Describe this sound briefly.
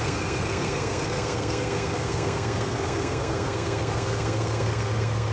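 GE ES43BBi diesel freight locomotives running under power, mixed with the steady road and wind rumble of a car driving alongside them.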